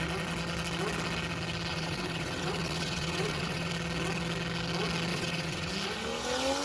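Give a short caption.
Turbocharged Toyota 4Runner engine held at a steady rpm on the drag strip starting line.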